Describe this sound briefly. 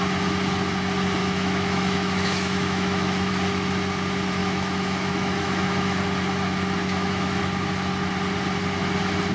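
Heavy diesel road-construction machinery running steadily at a constant engine speed.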